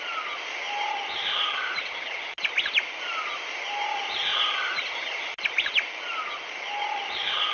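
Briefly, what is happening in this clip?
Looped recording of birdsong and chirps over a steady high hiss.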